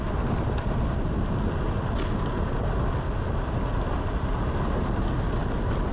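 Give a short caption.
Steady rush of wind buffeting the microphone on a fast road-bike descent, mixed with tyre noise on the road.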